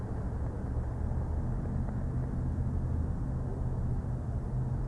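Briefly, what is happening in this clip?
Bald eagle flying in and landing on a stick nest.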